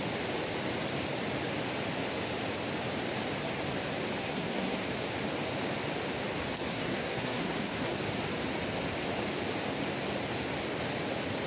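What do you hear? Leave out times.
Shallow rocky river flowing over stones: a steady rushing noise that stays even throughout.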